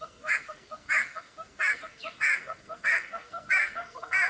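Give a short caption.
Animal calls.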